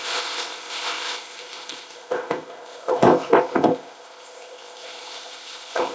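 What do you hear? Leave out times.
Paper rustling and sliding on a wooden workbench.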